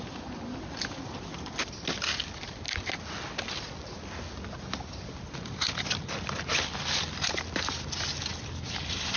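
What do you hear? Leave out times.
Hand pruning shears snipping through willow stems.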